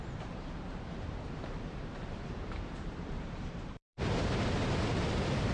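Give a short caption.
A steady rush of river water.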